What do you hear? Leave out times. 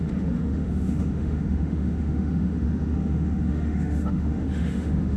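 Steady low rumble heard inside the cabin of a Boeing 787-9 Dreamliner as it taxis, its engines at low taxi thrust.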